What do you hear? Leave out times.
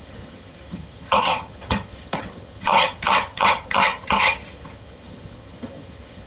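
Kitchen knife slicing brown mushrooms on a cutting board: runs of four to six quick, sharp taps as the blade goes through and strikes the board, with short pauses between the runs.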